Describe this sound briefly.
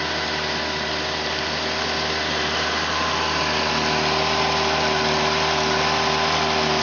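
Small boat's tiller-steered outboard motor running over a steady hiss.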